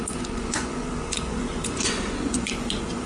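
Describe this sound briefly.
Metal tweezers working at flex cables on a smartphone motherboard: scattered small clicks and taps.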